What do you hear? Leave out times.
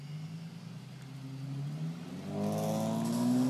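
A 2002 Dodge Intrepid's V6 running through a single-in, dual-out Magnaflow muffler.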